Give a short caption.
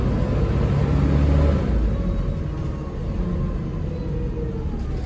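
Volvo B7TL double-decker bus under way, heard from inside the lower deck: the diesel engine's steady rumble.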